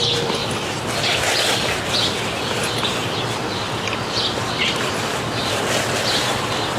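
Small birds chirping in short, scattered calls over steady outdoor background noise, with a few sharp clicks, the loudest near the end.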